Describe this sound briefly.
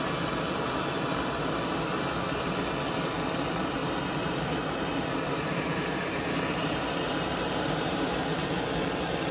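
Several sharp clicks.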